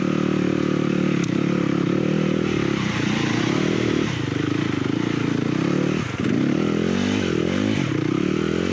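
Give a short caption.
Dirt bike engine running close to the microphone, the revs rising and falling constantly as it is ridden along a rough trail.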